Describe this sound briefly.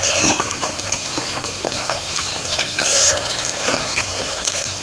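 Close-miked eating sounds of rice, dal and curry eaten by hand: wet chewing and lip smacking, fingers scraping across a steel plate, and rumali roti being torn.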